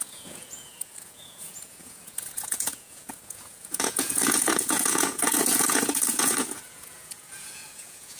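A freshly caught small fish flapping inside a plastic bucket: a rapid rattling drum of taps for about three seconds, in two bursts, starting about halfway through.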